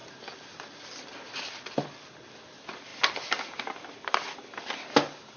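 Hands handling a folded paper gift bag and a satin ribbon bow: paper rustling and crinkling with scattered sharp clicks and taps, busiest in the second half, the loudest click about five seconds in.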